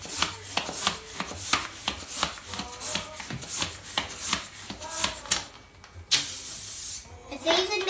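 Plastic hand balloon pump being worked quickly, about four strokes a second, inflating a latex balloon; the strokes stop about five and a half seconds in, followed by a hiss of about a second.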